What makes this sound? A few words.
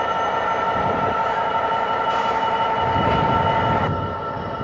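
diesel locomotive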